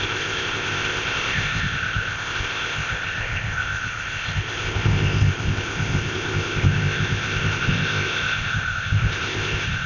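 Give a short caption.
Go-kart motor running steadily as the kart drives laps, heard from on board.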